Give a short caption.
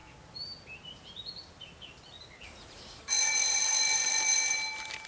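Electric school bell ringing.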